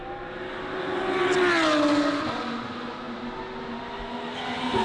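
A race car's engine at high revs passes by, its pitch dropping about two seconds in as it goes past. A second car comes up loud near the end.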